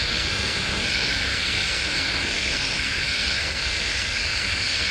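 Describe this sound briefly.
Loud, shrill chorus of cicadas over the low rumble of a passing NSW 48 class diesel locomotive.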